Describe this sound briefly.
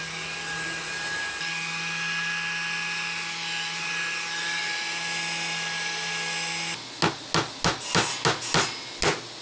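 Woodworking tools in sequence: a power tool running in two short bursts.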